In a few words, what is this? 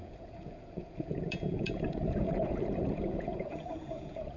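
water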